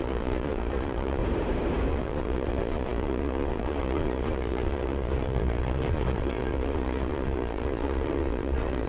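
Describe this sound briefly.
Covered hopper cars of a freight train rolling past, a steady sound of steel wheels on rail.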